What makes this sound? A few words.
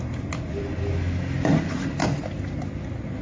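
spoon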